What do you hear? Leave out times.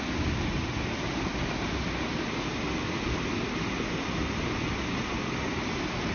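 Flash-flood torrent rushing down a steep street: a steady, loud roar of churning water.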